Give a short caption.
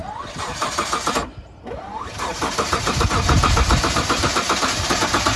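An old Mitsubishi SUV's engine being cranked over by the starter in three runs with short breaks between them. It sputters without catching, because the engine has been filled with dyed diesel.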